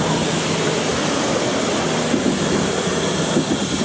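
Ivatt Class 4 2-6-0 steam locomotive No. 43106, standing in steam with a steady, loud roar of hissing steam and no exhaust beat.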